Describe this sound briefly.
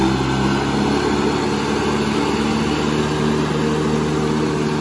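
John Deere 440 skidder's diesel engine running.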